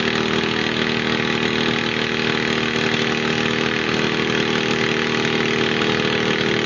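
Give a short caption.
Garden tractor engine running steadily under load as it pulls the weight sled down a pulling track, growing slowly louder as it comes closer.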